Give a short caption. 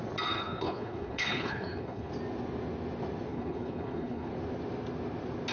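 Hammer blows on steel, each leaving a short metallic ring.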